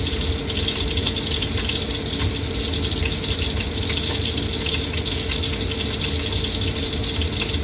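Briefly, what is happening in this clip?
Steady rushing hiss with a faint steady hum, unchanging throughout, and now and then a light clink of a fork on a steel bowl.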